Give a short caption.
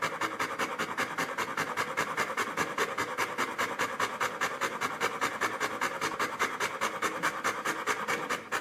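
Boxer dog panting hard, fast and even, worn out after a walk.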